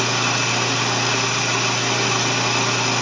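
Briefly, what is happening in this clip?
Bunn GVH bulk coffee grinder running, its motor driving 80 mm flat burrs through coffee beans.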